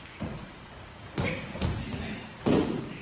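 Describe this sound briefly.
Bodies landing on the training mats as aikido throws are taken: a series of about five heavy thuds, irregularly spaced, each with a short echo.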